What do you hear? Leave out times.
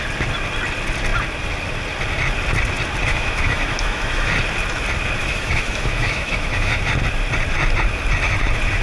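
Wind rushing over the microphone and road noise from a bicycle riding along a paved road.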